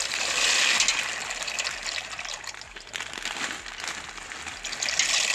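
Dry macaroni being tipped into a pot of hot water: a loud rushing, hissing water sound with fine rattling ticks, strongest about half a second in and again near the end.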